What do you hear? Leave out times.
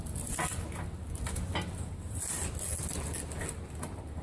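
Scattered light clicks and knocks of pedal-tractor wheels with plastic hubs being handled and held against the tractor's body, at irregular moments, over a faint steady low hum.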